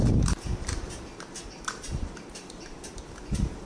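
Glass oil spray bottle being pumped over an air fryer's basket: a dull knock at the start, then scattered faint clicks and short sprays.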